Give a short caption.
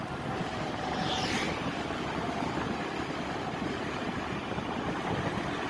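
Steady road and engine noise of a vehicle on the move, with four brief falling whines spread through it.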